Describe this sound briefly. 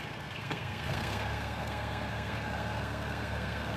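Tractor diesel engine running steadily while its trailer tips up to unload.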